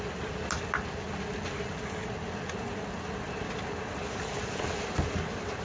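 Vevor 5 kW diesel air heater running with a steady buzzing hum, and two quick clicks about a second in as buttons on its controller are pressed to raise the heat level from 1 to 2.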